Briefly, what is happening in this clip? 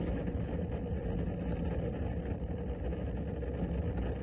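Unpowered downhill cart rolling along an asphalt track: a steady, loud rumble of the wheels on the tarmac mixed with rushing air on the rider-held microphone.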